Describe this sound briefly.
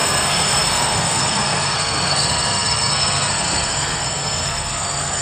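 Container freight train rolling past, its wagons' wheels running over the rails with a steady rumble and a few thin high-pitched tones. The noise fades gradually as the tail of the train approaches.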